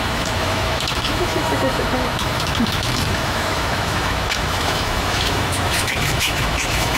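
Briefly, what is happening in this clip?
A 6-inch curved boning knife cutting a mutton snapper fillet along the backbone and over the rib bones, with faint scattered clicks and ticks in small clusters as the blade works over the bones.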